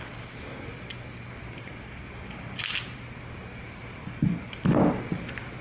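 Small metal parts clinking as needle-nose pliers work on a small outboard carburetor: one bright ringing clink about two and a half seconds in, then a knock and a short clatter about four and a half seconds in.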